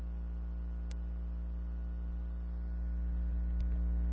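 Steady electrical mains hum with a buzz of evenly spaced overtones, and one short click about a second in.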